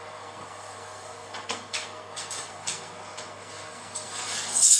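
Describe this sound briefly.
A loaf tin on a metal wire rack going into a kitchen oven: light metal clicks and knocks.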